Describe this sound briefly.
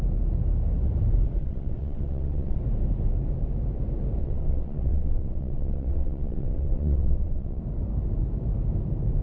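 Steady low rumble of road, tyre and engine noise heard inside the cabin of a Toyota Yaris Cross cruising at expressway speed.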